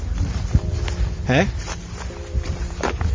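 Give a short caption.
Footsteps of hikers walking along a dirt forest trail.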